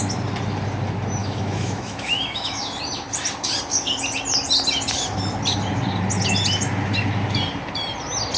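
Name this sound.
birds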